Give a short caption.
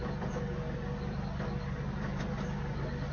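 A vehicle engine idling steadily.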